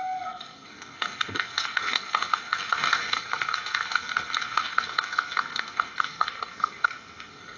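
A short rising cry, then a kecak chorus chanting 'cak' in unison: sharp, evenly spaced strokes about five a second for some six seconds.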